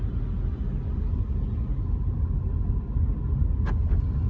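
Steady low rumble of a car's engine and tyres on the road, heard from inside the cabin while driving, with a faint steady high tone and a single short click near the end.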